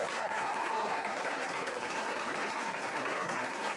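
Crowd applauding: many people clapping steadily, with a short held tone about half a second in.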